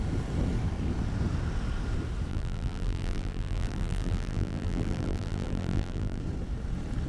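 Wind buffeting the microphone of a moving motorcycle, a loud, steady, low rumble that covers most other sound.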